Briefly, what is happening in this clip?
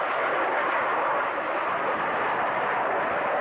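Saab JAS 39C Gripen's single Volvo RM12 turbofan at high power through display manoeuvres: a loud, continuous jet roar.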